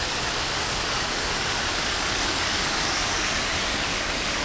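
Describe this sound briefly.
Two small waterfalls pouring down a mossy rock face into a shallow pool.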